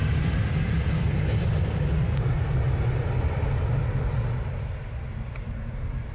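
Jet engines of a Boeing 737 at takeoff thrust during its takeoff roll on a wet runway: a loud, deep, steady rumble that eases off about four and a half seconds in as the aircraft lifts away.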